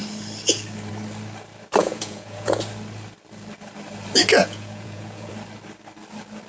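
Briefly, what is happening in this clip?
A man laughing in several short, breathy bursts and chuckles, with pauses between them.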